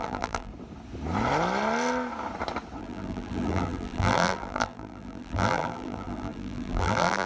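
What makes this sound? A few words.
car exhaust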